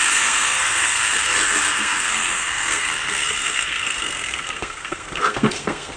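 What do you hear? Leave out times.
Cordless electric shaver buzzing against a beard, its hum growing steadily weaker as its nearly flat battery runs down.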